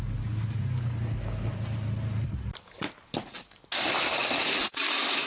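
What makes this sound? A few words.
fall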